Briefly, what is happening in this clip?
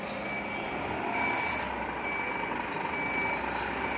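Volvo FM 370 garbage truck's diesel engine running as it manoeuvres.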